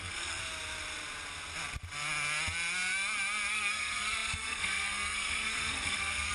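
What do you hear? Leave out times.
Honda CR80 single-cylinder two-stroke engine of a shifter kart at full racing load, its pitch repeatedly climbing in long rising glides and dropping back sharply as the kart is shifted and lifted for the corners.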